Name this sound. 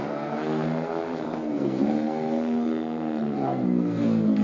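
motorcycle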